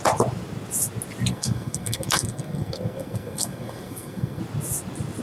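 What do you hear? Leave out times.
Scattered sharp clicks.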